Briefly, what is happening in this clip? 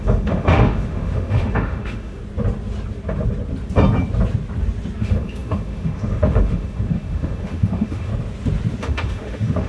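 Binaural recording from inside a moving underground train: a steady low rumble from the carriage.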